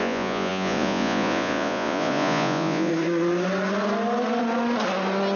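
Race car accelerating hard, its engine pitch rising steadily, with a sharp drop in pitch about five seconds in as it shifts up a gear, then climbing again.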